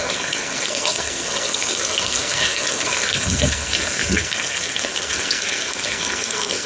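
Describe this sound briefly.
Chicken and tinde (apple gourd) sizzling and crackling in ghee in an aluminium pot, a steady frying sound. The masala is well fried and the ghee has separated.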